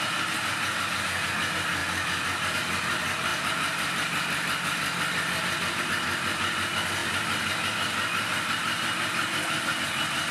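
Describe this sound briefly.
1982 Yamaha Maxim 650's air-cooled inline-four engine idling steadily.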